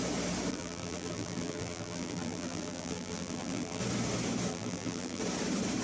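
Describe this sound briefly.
Steady machinery drone of a running marine inert gas generator plant, a mix of low hum and airy hiss.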